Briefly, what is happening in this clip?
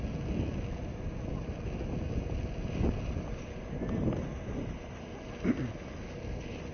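Wind buffeting the microphone as a steady low rumble.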